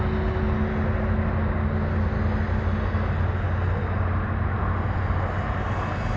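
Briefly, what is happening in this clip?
Steady outdoor wind noise on the microphone.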